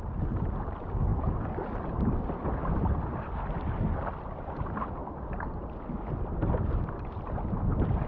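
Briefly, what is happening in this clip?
Water rushing and splashing along a surfski's hull as it is paddled through choppy sea, with wind on the microphone.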